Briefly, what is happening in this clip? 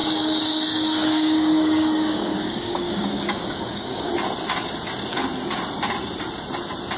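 Small steam tank locomotive pulling away with its train.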